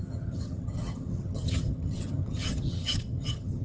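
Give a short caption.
Spoon scraping roasted wheat flour out of a bowl, in a string of short, scattered scrapes and taps.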